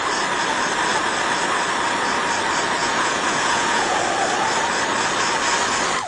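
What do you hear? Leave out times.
Handheld gas torch flame hissing steadily with a faint whistle, heating one spot of bamboo cane to straighten it.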